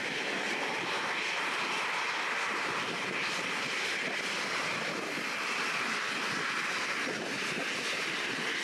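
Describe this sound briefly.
Boeing 737's twin turbofan engines running at taxi power.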